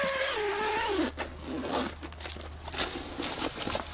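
270° roof-rack awning being swung open by hand: a long creak that falls in pitch for under two seconds, then scattered rustles and light clicks from the fabric and frame.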